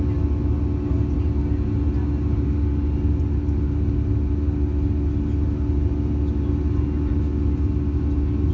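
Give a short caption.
Cabin noise of a Boeing 737-700 climbing after takeoff, heard from a seat over the wing: the CFM56 jet engines' steady drone, a low rumble with a held hum above it.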